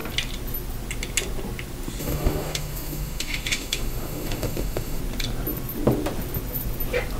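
Scattered small clicks and light metallic taps from handling a folding knife's titanium handle and pivot hardware while fitting the pivot by hand during reassembly.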